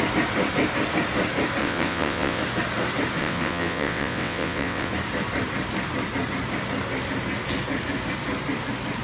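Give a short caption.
Model Polar Express steam locomotive No. 1225 and its passenger cars running on three-rail O-gauge track.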